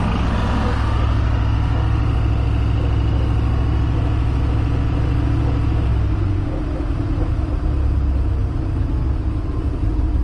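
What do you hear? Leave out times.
Boat's inboard engine running steadily at idle.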